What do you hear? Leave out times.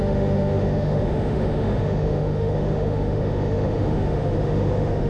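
Motorcycle engine running under way, its pitch drifting slowly up and down with throttle and road speed, over a low rumble of wind and road.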